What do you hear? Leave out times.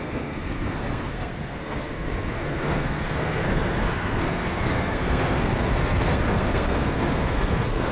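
Heavy wind rush buffeting a small camera's microphone on an open Caterham 7 at speed, with the car's engine running underneath.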